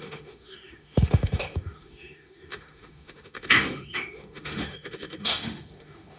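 Muscovy ducklings shuffling and pecking about in wood-shaving bedding: soft, irregular rustling and scratching, with a louder dull bump about a second in.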